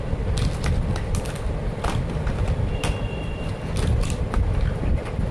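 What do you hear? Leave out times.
Cardboard gift box, plastic tray and wrapped chocolate bars being handled: scattered light clicks, taps and crinkles, over a steady low rumble.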